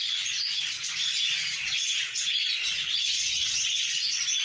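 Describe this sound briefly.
A flock of small parrots, budgerigars and Fischer's lovebirds, chattering and chirping at once in a dense, unbroken stream of high calls.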